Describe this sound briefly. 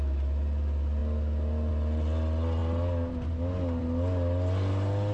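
Engine of a modified Suzuki 4x4 off-roader running under load over a dirt track.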